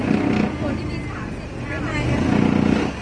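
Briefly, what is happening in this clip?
Long-tail boat's engine running steadily under people talking close by.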